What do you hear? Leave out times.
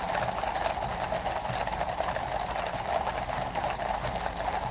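Many horses' hooves clip-clopping on a paved road in a dense, irregular clatter, from the team of grey horses drawing the Diamond Jubilee State Coach and its mounted cavalry escort, over a steady low rumble of the coach and hooves.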